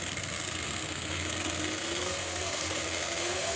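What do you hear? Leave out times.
Honda ATC three-wheeler engine revving up and down again and again at idle.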